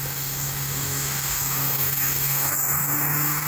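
Small radio-controlled helicopter's rotor and motor giving a steady hum that gets louder about halfway through as it comes in close and sets down on gravel.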